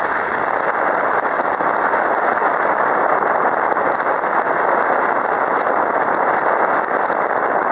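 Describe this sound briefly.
A sightseeing cruise boat under way, its motor and the rushing water making a steady, even noise.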